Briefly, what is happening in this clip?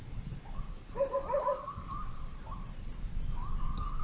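Animal calls over a low steady rumble.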